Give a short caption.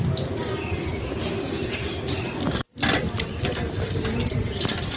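Doves cooing in the background over a light patter and rustle of sesame seeds being scooped by hand from a metal basin and scattered onto a sack.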